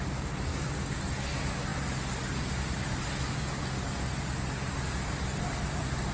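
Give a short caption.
Steady low hum with an even hiss: the constant background noise of an indoor swimming pool hall.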